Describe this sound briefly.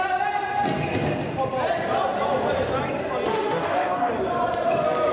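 Floorball game in a large, echoing sports hall: players' voices calling and shouting across the court, with scattered sharp knocks of sticks hitting the plastic ball.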